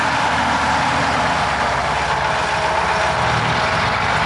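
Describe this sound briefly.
KrAZ-255 6x6 truck's V8 diesel engine running as the truck drives off-road.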